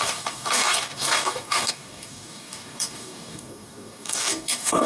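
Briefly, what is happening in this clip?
Metal pots and utensils clinking.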